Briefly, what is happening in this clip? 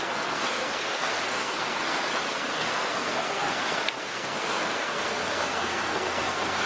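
Steady rushing of water in a rain-flooded street.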